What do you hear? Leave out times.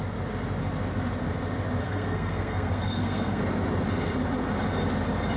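Renfe class 333 diesel locomotive drawing a train of empty open freight wagons at slow speed, its diesel engine droning and growing louder as it approaches.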